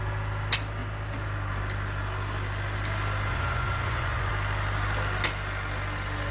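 An engine running steadily at idle, with a few sharp clinks of steel shovels striking soil and stones.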